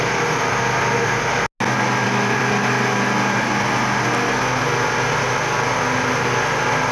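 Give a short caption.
Steady mechanical hum and hiss.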